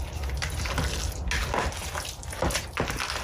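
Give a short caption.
Wooden spoon stirring a thick, wet casserole mixture of noodles, tuna and vegetables in a plastic mixing bowl.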